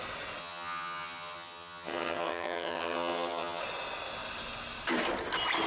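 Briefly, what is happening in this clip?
Castle brushless motor of an Arrma Infraction Mega RC car on a 3S conversion, whining up and down in pitch with each burst of throttle and braking, over a steady rushing of tyres on a rough road.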